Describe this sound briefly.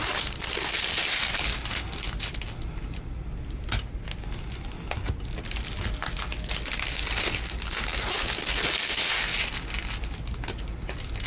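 A stack of glossy baseball trading cards being flipped through and sorted by hand.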